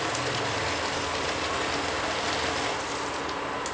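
Pan of sautéed pechay simmering on the stove: a steady sizzling hiss with a few faint pops.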